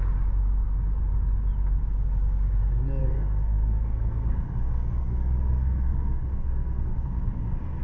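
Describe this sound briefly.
Steady engine and tyre rumble of a car being driven along a paved road, heard from inside the cabin.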